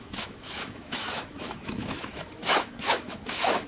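A flat scrap of wood scraped across a pine board, sweeping sawdust off it in a run of short strokes, about two to three a second. The strongest strokes come in the second half.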